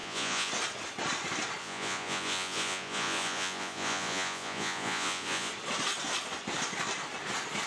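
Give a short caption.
Container freight train behind an EF81 electric locomotive passing close by.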